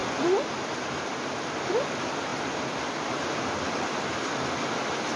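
Heavy typhoon rain falling steadily, an even hiss. Two brief rising calls sound over it, about half a second and one and a half seconds in.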